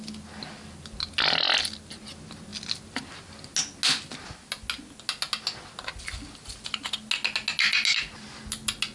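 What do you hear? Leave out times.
Glitter being shaken and tapped out of plastic tubes onto clear slime in a glass bowl: irregular sharp clicks and taps, with short hissing shakes of pouring glitter scattered through.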